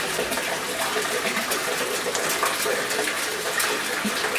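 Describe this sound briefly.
Steady running, splashing water, with a few faint clicks scattered through it.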